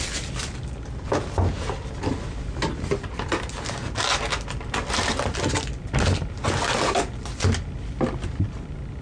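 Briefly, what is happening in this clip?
A cardboard trading-card box being torn open and its foil-wrapped card packs handled and stacked on a countertop: crinkling, tearing of cardboard, and many light clicks and taps.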